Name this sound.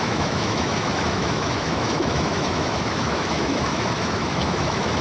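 river rapids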